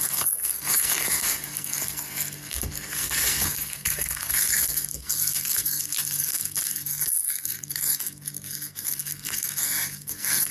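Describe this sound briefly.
Plastic bubble wrap crinkling and rustling in the hands as a parcel is unwrapped, with irregular crackles throughout.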